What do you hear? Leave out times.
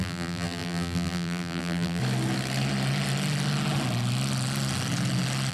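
Several demolition derby cars' engines running and revving at once, their pitches rising and falling against each other.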